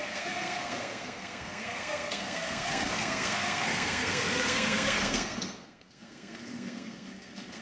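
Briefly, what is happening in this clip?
FIRST robotics robot's electric drive motors and chain drive whining as it drives, the pitch rising as it speeds up and falling as it slows.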